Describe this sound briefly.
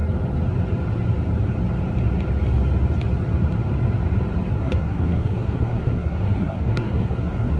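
Steady low rumble of a car at idle heard from inside the cabin.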